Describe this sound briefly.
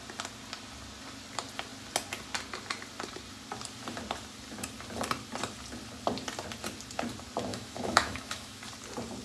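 Sliced button mushrooms and minced garlic sizzling in butter in a non-stick frying pan, with a wooden spatula stirring and scraping against the pan in frequent short clicks and taps.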